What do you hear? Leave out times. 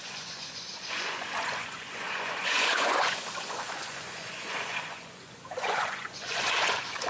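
Small waves lapping and washing up a sandy beach in calm sea.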